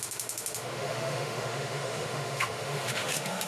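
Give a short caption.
Plastic bags of frozen dumplings crinkling and rustling as they are handled, in a dense run of irregular crackles and clicks.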